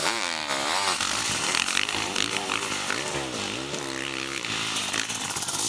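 Sidecarcross outfits' motocross engines revving, the pitch swinging up and down several times in quick succession as the throttle is opened and shut over the bumps and jumps. Near the end, several engines run together.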